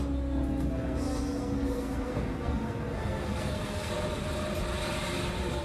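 Cabin running sound of a JR 115-series electric train car under way: a steady rumble of wheels on rail with the even hum of its traction motors, and a hiss that swells for a couple of seconds midway.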